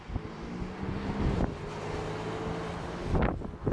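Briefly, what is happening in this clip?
Wind buffeting the microphone in uneven gusts.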